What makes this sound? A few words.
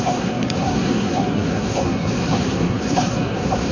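computer beep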